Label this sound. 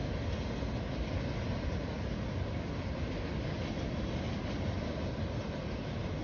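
freight train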